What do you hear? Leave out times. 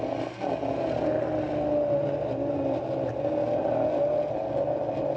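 Countertop blender with a glass jar running steadily on frozen banana chunks with no liquid added, blending them into a thick cream.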